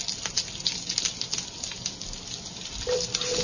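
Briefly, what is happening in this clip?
Chopped onions sizzling and crackling in a hot pot of olive oil and browned sausage drippings, just starting to sauté.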